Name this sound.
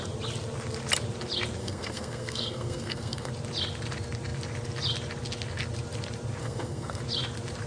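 animal call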